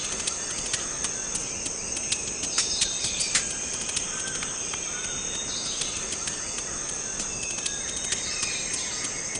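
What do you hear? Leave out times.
Steady high-pitched insect trill, like crickets.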